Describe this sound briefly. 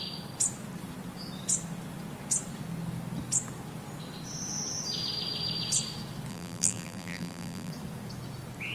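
Birdsong ambience.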